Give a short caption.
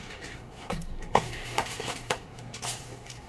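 Plastic wrapping being torn and crinkled as a sealed trading-card box and its packs are opened by hand, with scattered sharp clicks and taps of cardboard and cards, over a steady low hum.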